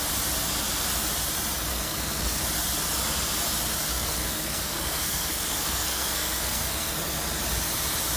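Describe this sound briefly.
THERMATECH hot-water steam cleaner's lance jetting onto brickwork at low pressure and high temperature, up to 150 °C: a steady hiss of spray and steam, with a low rumble from the machine beneath.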